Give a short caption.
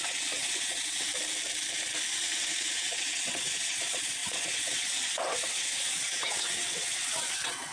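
Sliced potatoes frying in hot oil in a pan, a steady sizzle, with a spatula scraping and tapping the pan as they are stirred.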